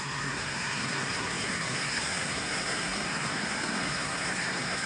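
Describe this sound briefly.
JCB 3CX backhoe loader's four-cylinder diesel engine idling steadily.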